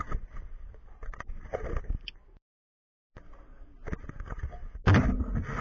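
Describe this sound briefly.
Loud rumbling and scraping handling noise on a small camera's microphone as the camera is moved about, with a few knocks.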